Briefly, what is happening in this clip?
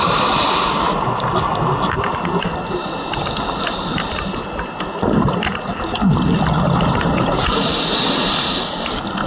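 A scuba diver breathing through a regulator underwater.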